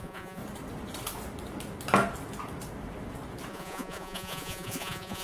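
Crinkling and tearing of a small plastic toy blind-bag wrapper being cut and unwrapped by hand, a run of small crackles and rustles. About two seconds in, the scissors knock once on the wooden table as they are set down.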